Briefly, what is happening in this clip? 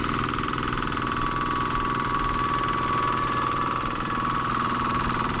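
Single-cylinder diesel engines of Kubota two-wheel hand tractors running steadily under load as they pull loaded trailers.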